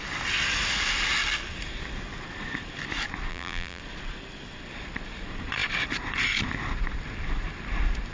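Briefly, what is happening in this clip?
Wind rumbling on the microphone, with scattered rustles and knocks from gloved hands handling a paper ticket and cloth grain-sample bags.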